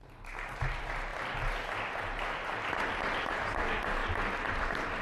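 Audience applauding in a hall. It starts about half a second in and builds, and from about three seconds in a few sharp single claps stand out above the rest.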